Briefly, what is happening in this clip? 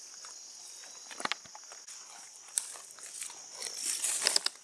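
Footsteps crunching and crackling through dry leaf litter and twigs on a wooded slope, in irregular steps. Under them runs a steady high insect drone.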